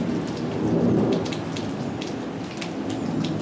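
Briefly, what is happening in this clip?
Steady rain with single drops ticking, and thunder rumbling in slow swells.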